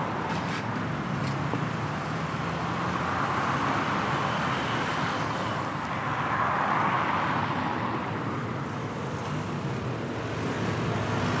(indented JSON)
{
  "title": "Av Calle, Bogotá, Colombia - Main street in North Bogota",
  "date": "2021-05-18 18:00:00",
  "description": "Main street of North Bogotá, this place has a busy environment, it's a road where cars, motorcycles, buses and people who pass by. You can hear the engines, braking, whistling of each passing vehicle, you can also feel how they pass in different directions. Recorded at 6pm with a zoom h8 recorder with stereo microphone, xy technique.",
  "latitude": "4.70",
  "longitude": "-74.04",
  "altitude": "2555",
  "timezone": "America/Bogota"
}